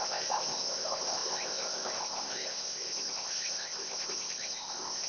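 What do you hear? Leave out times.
Steady, high-pitched chorus of insects, running without a break.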